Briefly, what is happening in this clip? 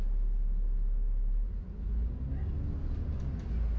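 Double-decker bus in motion, heard on board: a steady low engine and road rumble with faint rattles.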